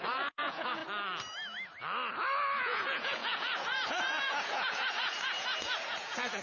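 Several people laughing heartily at once, many voices overlapping in a continuous wave of laughter.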